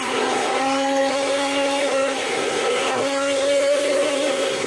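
Chef'sChoice 615 electric food slicer running, its motor and spinning blade giving a steady whine as pork is pushed through on the carriage. The pitch shifts slightly about a second in and again near three seconds.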